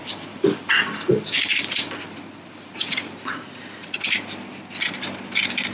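Thin craft wire being wrapped by hand around a wire bird leg: faint, scattered short scratches and clicks of wire rubbing against wire.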